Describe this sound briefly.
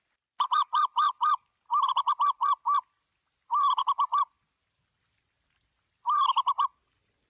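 Zebra dove calling.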